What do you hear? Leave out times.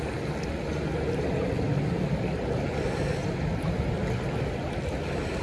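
Creek water flowing steadily, a low, even rush.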